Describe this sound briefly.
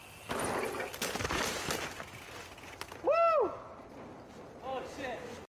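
A mountain bike crashing on a dirt trail: rough scraping and several sharp knocks as the bike goes down.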